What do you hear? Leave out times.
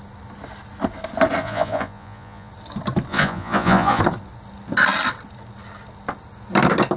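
Handling noise as a small whiteboard is lifted and moved off a work mat.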